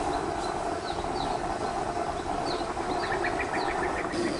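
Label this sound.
bird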